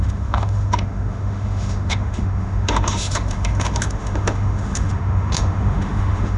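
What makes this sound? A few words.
hand tools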